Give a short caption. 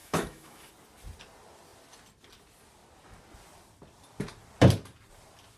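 Plastic spray mop being worked over hard floors: scattered sharp clicks and knocks from its head and handle.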